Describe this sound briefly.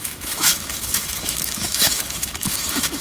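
Small dogs eating dry kibble from stainless steel bowls: scattered crunching and clicking.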